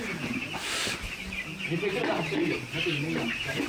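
Many young chicks peeping together in a steady chorus, with people's voices faintly mixed in.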